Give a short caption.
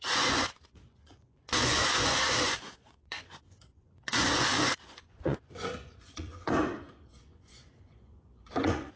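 Drill in a handheld drill-press guide boring holes through plywood.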